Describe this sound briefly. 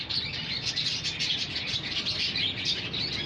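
Many small birds chirping together in a dense, continuous chorus of quick high chirps.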